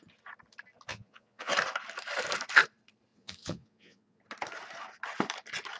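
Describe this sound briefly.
Cellophane shrink-wrap being torn and crinkled off a 2014 Panini Prism football card box, and the cardboard box being opened and its insert lifted out. It comes in several bursts of crackling with short gaps, and light taps and clicks of cardboard between.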